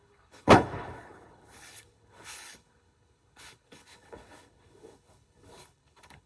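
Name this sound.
wooden slab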